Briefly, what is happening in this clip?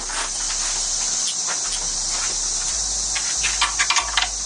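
A steady, high-pitched chorus of insects, with scattered light clicks and knocks.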